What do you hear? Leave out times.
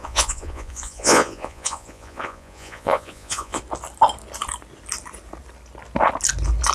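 Close-miked eating by hand: wet chewing and smacking of water-soaked rice with frequent crunchy bites.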